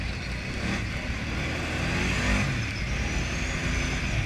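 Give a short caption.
ATV engine running while the quad rides over snow.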